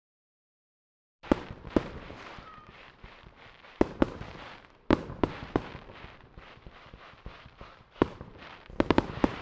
Soundscapes > Urban
fuegos tala 2025
Talamanca del Jarama 2025 fireworks. Recorded with Nagra LB and Neumann KU100
ambience, ambient, Binaural, field-recording, Fireworks, KU100, Neumann